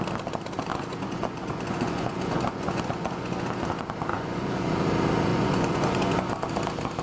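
Paintball markers firing, with rapid sharp pops several times a second, over a steady low hum that swells a little past the middle.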